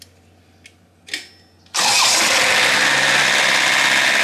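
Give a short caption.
A couple of faint clicks.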